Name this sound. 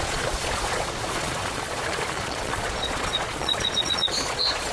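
ocean birds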